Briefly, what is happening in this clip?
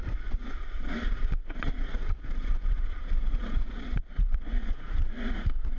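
KTM 150 SX single-cylinder two-stroke dirt bike engine running hard, rising and falling with the throttle, with frequent knocks and clatter over rough ground and a few sharp cracks. A steady low rumble of wind on the helmet camera runs underneath.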